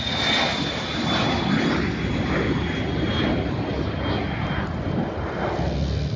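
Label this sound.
airplane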